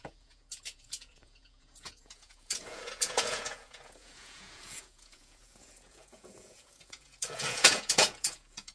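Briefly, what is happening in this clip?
A dog rummaging at a plastic treat-dispensing toy on the floor, pushing it so the toy and the treats inside clatter and rattle.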